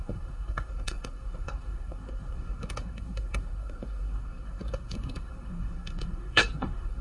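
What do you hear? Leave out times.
Computer keyboard typing: sparse, irregular keystrokes entering a short word, with a faint low steady hum underneath.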